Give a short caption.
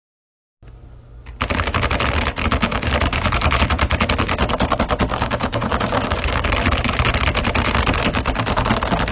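Random typing on a Clueboard mechanical keyboard with SKCM Orange Alps switches, Signature Plastics DSA keycaps and a metal Alps plate in an acrylic sandwich case: a fast, dense stream of key clicks.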